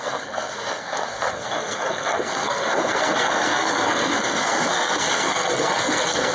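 Water splashing and churning as a swimmer kicks on her back, starting after a moment of silence and continuing steadily.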